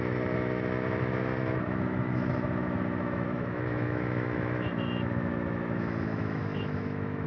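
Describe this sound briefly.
Bajaj RS200's single-cylinder engine running under way, its revs rising and falling with several sudden steps in pitch as it shifts through the gears. A metallic rattle comes from the loose rear number plate.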